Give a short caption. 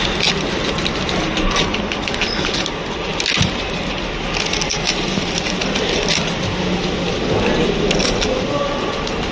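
Irregular small clicks and taps.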